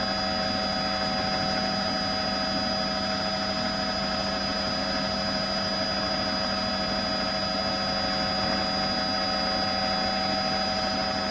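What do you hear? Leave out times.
News helicopter's engine and rotor running steadily in flight, a constant drone with several steady humming tones.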